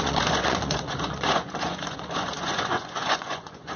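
Thin plastic courier mailer bag crinkling and crackling as hands grip and twist it, a dense rustle that runs on without a break.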